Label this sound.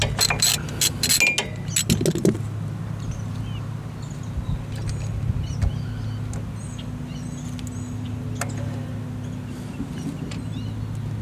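hand tools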